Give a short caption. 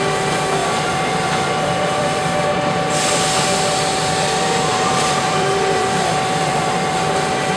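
Steady hum of workshop machinery.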